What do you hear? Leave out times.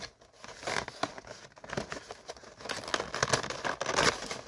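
Cardboard and plastic packaging of a Pokémon card collection box being handled and opened: continual crinkling and tearing with irregular rustles and clicks, stopping briefly a few times.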